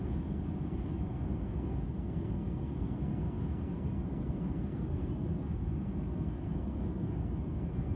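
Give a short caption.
Airliner cabin noise in flight: a steady, even low roar of the jet engines and airflow, heard from inside the cabin at a window seat.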